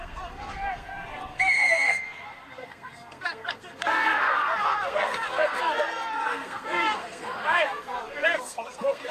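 Rugby referee's whistle, one short, steady blast about a second in. Many overlapping voices call and shout on and around the field throughout.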